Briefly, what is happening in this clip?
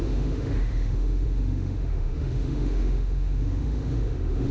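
Small motorcycle engine of a covered tricycle running under way.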